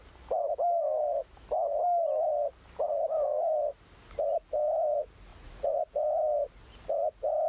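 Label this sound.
dove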